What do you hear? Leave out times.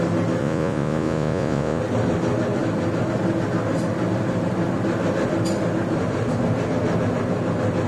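Belt-driven electric dough mixer running steadily, its hook arm churning flour and water into dough in a stainless steel bowl. It makes a constant motor-and-drive hum.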